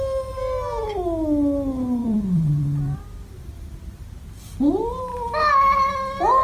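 Siamese cat yowling at a stray cat: a long, drawn-out yowl that slides down in pitch into a low growl and stops about two and a half seconds in. After a short pause, two more rising yowls start near the end. It is a territorial warning at the other cat.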